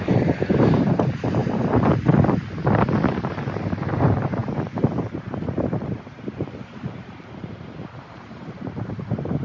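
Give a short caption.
Wind buffeting an outdoor microphone in uneven gusts.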